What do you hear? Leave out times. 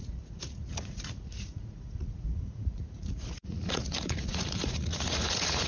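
Dry leaf litter crackling and rustling as hands and a small knife dig mushrooms out of the forest floor.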